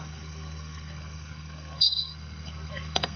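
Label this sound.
whistle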